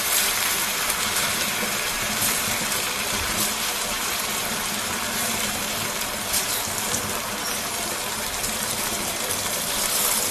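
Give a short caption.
Pressure-cooked taro pieces deep-frying in hot oil in a kadai, a steady sizzle.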